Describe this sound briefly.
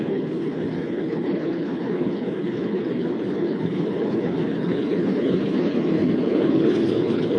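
A Van's RV-12's Rotax 912 flat-four engine and propeller, heard from inside the cockpit, running steadily as the plane moves along the runway.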